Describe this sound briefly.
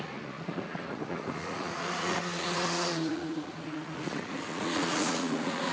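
Several cars driving at speed on a race circuit pass one after another, each engine note dropping in pitch as the car goes by.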